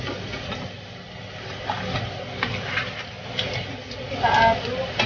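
A cooking utensil tapping and clinking against a wok or bowl while seasonings are added to the seafood: scattered light clicks.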